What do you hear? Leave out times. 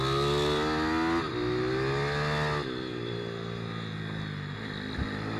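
A 160cc single-cylinder four-stroke pit bike engine, heard onboard at racing pace, revving up along each straight and dropping sharply when the throttle is shut for the corners. This repeats many times over.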